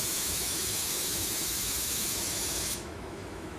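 Iwata WS-400 paint spray gun fired at full trigger with its fan fully open: a loud, steady hiss of atomising air that cuts off abruptly about two and a half seconds in as the trigger is released. A much quieter steady hiss of background air noise continues after it.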